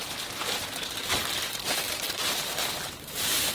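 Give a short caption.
Thin plastic produce bags rustling and crinkling continuously as vegetables are put into them by hand, with occasional sharp clicks.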